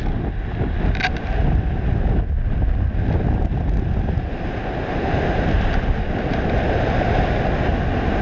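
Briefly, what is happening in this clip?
Wind rushing and buffeting over the camera microphone in paraglider flight: a loud, steady low rumble with a few brief lulls.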